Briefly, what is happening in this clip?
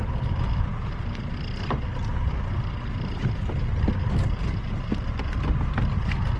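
Wind buffeting the microphone in a steady low rumble, with water lapping against the hull of a small open boat and scattered sharp clicks and taps of fishing tackle being handled.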